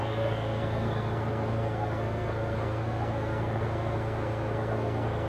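Pontiac Fiero engine idling steadily with the air conditioning switched on, a constant low hum. A faint hiss sounds for about the first second.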